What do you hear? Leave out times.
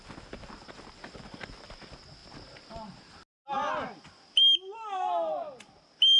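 Running footsteps of a group on a concrete road.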